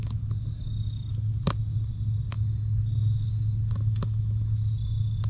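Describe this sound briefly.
Newly lit campfire crackling, with scattered sharp pops as the kindling catches.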